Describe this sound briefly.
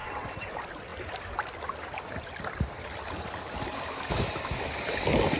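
Squeaky brakes on a fat-tire e-bike squealing as it is walked down a slope on the brakes.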